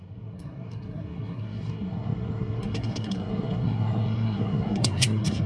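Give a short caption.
One pistol shot from a 9mm Glock 43X fitted with a compensator.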